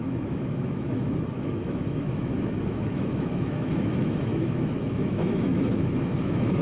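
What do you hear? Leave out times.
D20E-012 diesel locomotive approaching out of a tunnel: its engine and wheel rumble grow steadily louder.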